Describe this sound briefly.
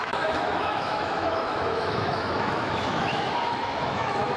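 Indoor basketball gym ambience in a large hall.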